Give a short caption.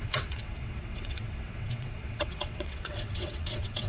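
Small screwdriver driving in the screws that hold a MacBook Air's trackpad: faint scattered ticks and clicks of metal on metal, with a few sharper clicks.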